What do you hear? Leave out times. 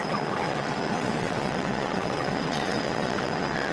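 Steady road and tyre noise heard inside a moving car's cabin, with a few faint ticks that the driver puts down to small rocks caught in the tyre treads.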